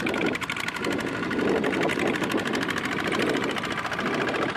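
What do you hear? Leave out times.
Kubota ZT155 single-cylinder diesel engines on two-wheel walking tractors running hard as they pull loaded trailers through deep mud, with a pulsing beat.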